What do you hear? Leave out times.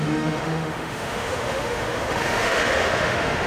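City street traffic noise.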